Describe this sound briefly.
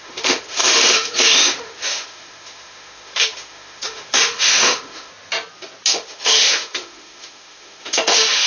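Intermittent clinks, knocks and clatter of metal parts being handled as a Kreg router table's steel stand is taken apart.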